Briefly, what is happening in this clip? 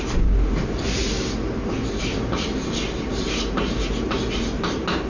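Chalk writing on a chalkboard: short scratching strokes and light taps of the chalk against the board.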